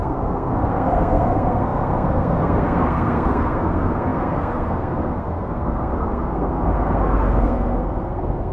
Soundscapes > Urban
City Traffic
Recorded in Grand Junction, CO on North Avenue. TASCAM DR-05X.
Cars, Motorcycle, Streets